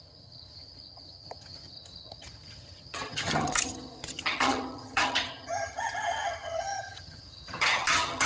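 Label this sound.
rooster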